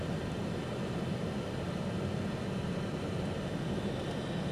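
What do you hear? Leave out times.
Steady engine and road noise of a moving car, heard from inside the vehicle, with no change in speed or pitch.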